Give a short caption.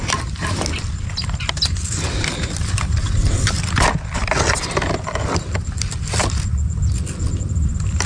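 An airgun firing a fishing dart.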